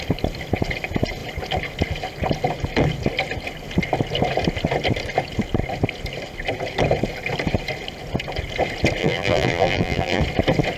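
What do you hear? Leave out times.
Water splashing and rushing along the hull of a racing canoe paddled at speed.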